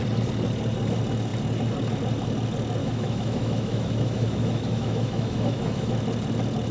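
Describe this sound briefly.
Schooner's auxiliary diesel engine running at a steady speed: a constant low drone with a faint high whine above it.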